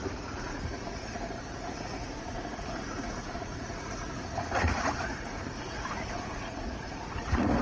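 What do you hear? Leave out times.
Handling noise on a bass boat.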